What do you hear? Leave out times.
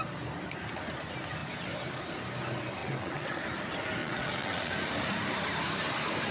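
Golden Misri chickens clucking as they peck at scattered grain.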